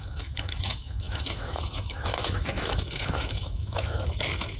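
Steel fence wire being twisted into tight wraps around a barbed-wire strand with a screwdriver as a lever: irregular small clicks and scrapes of wire on metal.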